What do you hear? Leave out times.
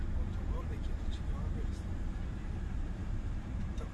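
Steady low rumble of a running vehicle heard from inside its cabin, with a few faint voices in the background.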